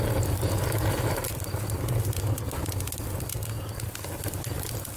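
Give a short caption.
Wood campfire crackling, with irregular sharp snaps and pops over a steady low rumble.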